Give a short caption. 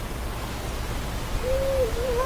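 A toddler making faint wordless whiny hums.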